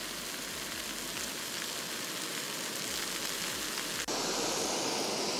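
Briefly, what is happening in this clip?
MSR PocketRocket canister gas stove burning at full flame: the steady hiss and rush of the burner, close up. It shifts abruptly in level and tone a few times.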